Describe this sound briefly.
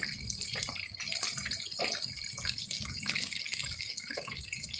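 Bluefish pieces frying in shallow oil: a steady sizzle with frequent sharp pops and crackles, the sign that the fish is getting crispy.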